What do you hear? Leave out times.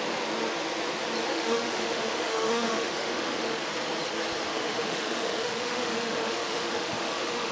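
Many honeybees buzzing together close up at a hive entrance, a steady, even hum.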